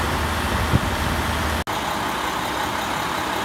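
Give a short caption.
KiHa 66 diesel railcar's engine idling at a standstill.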